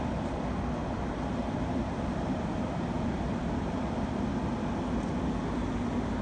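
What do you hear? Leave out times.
Heavy-truck diesel engine.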